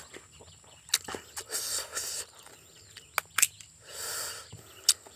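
Close-up sounds of a person eating rice and boiled crab: chewing with a series of sharp, wet mouth smacks and two longer stretches of chewing noise.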